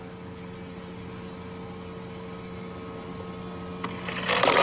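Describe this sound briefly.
Touchscreen Coca-Cola Freestyle fountain machine humming steadily.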